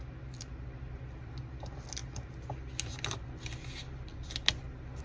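Paper sticker being peeled and pressed onto a planner page: soft paper rustles with a few sharp clicks, the sharpest about three seconds in and just before five seconds, over a low steady hum.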